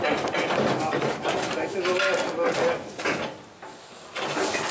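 Rapid metallic clicking and clinking while a car is pulled up onto a wooden trailer deck, with a short voice about two seconds in.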